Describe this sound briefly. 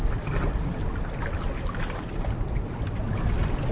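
Small waves lapping and splashing against shoreline rocks in irregular washes, over a steady low rumble.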